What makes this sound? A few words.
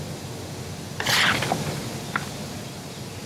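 ambience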